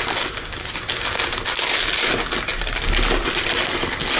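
Gift wrapping paper being pulled off a present and crumpled by hand: a continuous crinkling rustle, loudest about two seconds in.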